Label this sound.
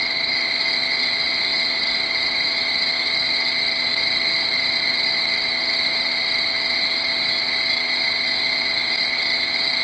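insects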